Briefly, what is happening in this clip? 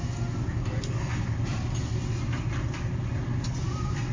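A loud, steady low hum of restaurant machinery, with a few light clicks of chopsticks against bowls.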